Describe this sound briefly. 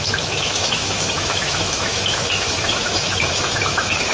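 Hot sunflower oil crackling and spitting around a small neyyappam, a rice and jaggery fritter, as it deep-fries in a small pan: faint, irregular little pops and ticks over a soft hiss.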